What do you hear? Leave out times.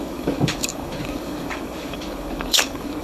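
Close-up eating of oven-roasted chicken wings by hand: irregular chewing and sharp wet mouth clicks over a faint steady hum.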